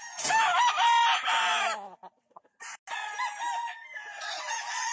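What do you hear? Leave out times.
Gamefowl roosters crowing, one crow after another with short breaks, several birds overlapping at times.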